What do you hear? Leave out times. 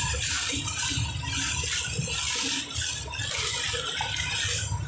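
Road traffic heard from above.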